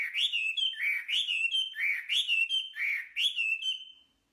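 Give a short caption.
Chinese hwamei singing.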